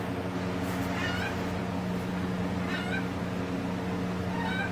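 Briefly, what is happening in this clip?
Chickens giving short, whining calls: a faint one.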